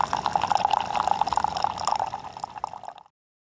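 Brewed coffee pouring in a thin stream from a single-serve coffee machine's spout into a glass mug, a trickling, splashing patter that fades and stops about three seconds in.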